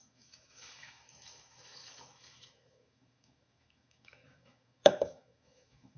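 Milk pouring from a plastic cup onto cereal for about two and a half seconds. Then a sharp knock about four and a half seconds in, the loudest sound, and a short rustle near the end.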